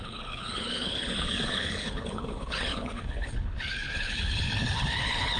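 Traxxas E-Revo RC monster truck driving on asphalt: its electric motor and drivetrain whine, rising and falling as the throttle is worked, over tyre rumble on the pavement.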